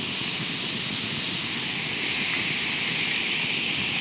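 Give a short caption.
Jetboil gas stove on a Primus canister: after some soft handling noise, the gas valve opens with a sudden steady hiss, a few sharp igniter clicks follow, and the burner lights with a low rushing roar under the hiss that burns steadily on.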